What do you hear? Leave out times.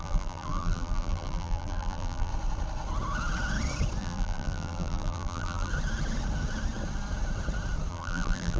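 Radio-controlled car's motor revving up and down over and over as it drives.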